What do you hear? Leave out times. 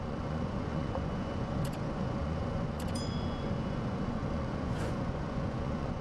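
Steady roar of a Boeing 737-400's CFM56-3 engines and rushing air, heard on the flight deck during the climb after takeoff, under a faint steady high whine.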